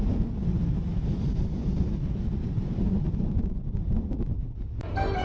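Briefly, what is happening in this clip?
Wind buffeting an outdoor microphone over surf washing onto a beach, a steady loud rumble.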